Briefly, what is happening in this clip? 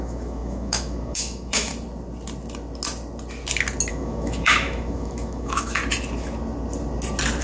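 Eggs being cracked with a knife blade and their shells pulled apart over a glass mixing bowl: scattered sharp taps and shell cracks, with several louder cracks spread through, and small clinks of shells and dishes.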